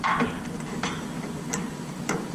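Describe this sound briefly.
Scattered light clicks and ticks of multimeter probe tips and spade-terminal wire ends being handled at a condenser's run capacitor and wiring, over a steady low hum.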